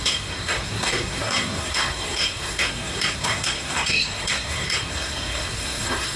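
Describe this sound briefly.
Metal tool knocking on a steel-tube luggage carrier.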